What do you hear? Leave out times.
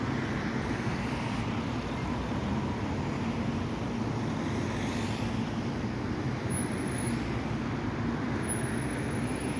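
Road traffic.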